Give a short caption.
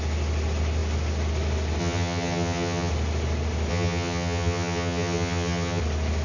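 Large band sawmill running steadily, its blade cutting through a big trembesi (rain tree) log: a constant low machine hum under a sawing hiss.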